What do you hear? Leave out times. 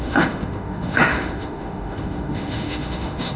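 A chef's knife chopping roasted beetroot on a plastic cutting board.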